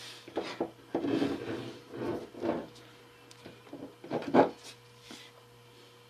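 Fingers tapping and rubbing on the foam windscreen of a Rode VideoMic GO shotgun microphone, a string of scratchy scuffs with the loudest just before four and a half seconds in. This is a tap test that shows the mic is now being picked up through a TRRS adapter.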